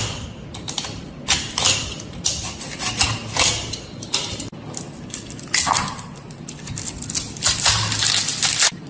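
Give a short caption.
Pliers clicking and scraping on a rusty metal blower housing while it is taken apart.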